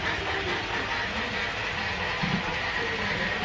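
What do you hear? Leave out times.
HO-scale model trains running on the layout, their small wheels rolling steadily on the rails.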